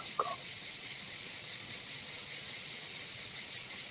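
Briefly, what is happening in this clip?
Steady, high-pitched insect chorus, unbroken throughout.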